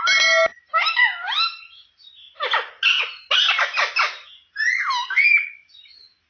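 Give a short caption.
A rose-ringed parakeet (Indian ringneck) gives bouts of chattering, bending call notes with short pauses between them.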